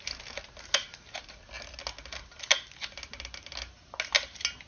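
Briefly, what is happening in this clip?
NuTone Verandah II 52-inch ceiling fan with a spinner motor, running on high: a low steady motor hum with scattered light ticks and clicks.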